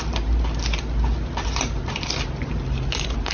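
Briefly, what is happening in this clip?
A cat chewing and batting at scraps of paper and tape on a desk: scattered small crinkles, crunches and clicks.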